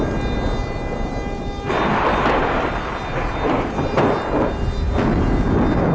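Thunder: rolling rumbles broken by sharp cracks. It swells heavier about one and a half seconds in, and the sharpest cracks come about three and a half and four and a half seconds in.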